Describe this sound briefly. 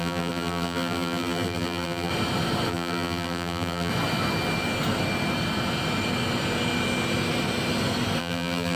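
Window-cleaning robot's suction fan running with a steady whir, holding the robot against the glass as it moves across the pane.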